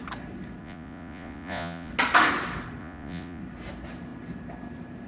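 Mostly quiet room tone, with a few faint clicks near the start and a short breathy rush of noise about two seconds in.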